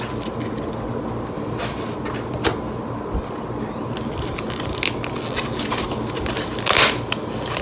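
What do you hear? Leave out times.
Plastic blister packaging and foil booster-pack wrapper being handled and torn open.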